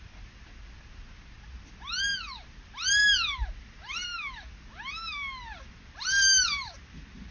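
Three-week-old Birman kittens mewing: five high, thin mews about a second apart, starting about two seconds in, each rising and then falling in pitch.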